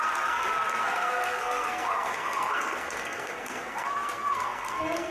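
Audience applauding, with high drawn-out cheers and whoops over the clapping.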